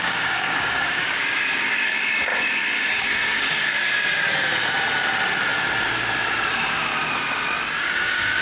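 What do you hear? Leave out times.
Anex food processor's motor running on low speed, shredding carrots fed down the tube: a steady whine that sags and rises in pitch as the carrots are pressed against the disc.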